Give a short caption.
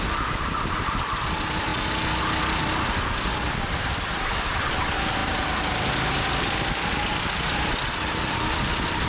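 Go-kart engine running on track, heard close from an onboard camera, its pitch repeatedly rising and falling as the throttle comes on and off, over a loud steady rush of noise.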